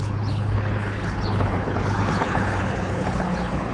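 Steady low hum of a motor vehicle engine running close by, with a few faint small clicks over it.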